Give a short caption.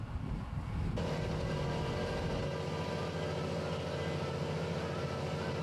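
Fendt 930 tractor's six-cylinder diesel engine running steadily under load, heard close from on board while it pulls a Kverneland plough through heavy clay stubble.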